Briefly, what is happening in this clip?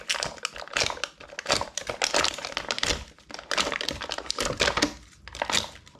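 Slime being kneaded and pressed by hand, giving a dense, irregular run of small clicks, pops and crackles.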